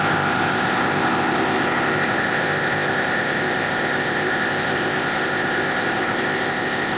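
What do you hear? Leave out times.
Electric piston air compressor running, its motor and pump giving a loud, steady drone with a fast pulsing beat.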